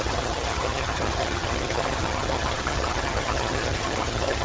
Just a waterfall
stream, flow